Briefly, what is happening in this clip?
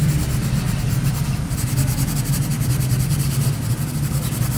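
Graphite pencil scratching and rubbing on sketchbook paper as lines are drawn.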